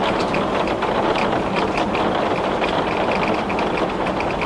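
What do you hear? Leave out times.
Heavy rain falling on a glass pane.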